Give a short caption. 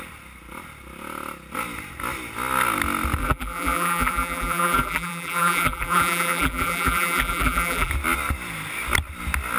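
Suzuki 250 motocross bike's engine revving hard and dropping back again and again as it is ridden round a dirt track, its pitch rising through each gear and falling between. Wind buffets the helmet-mounted microphone, with occasional knocks from bumps.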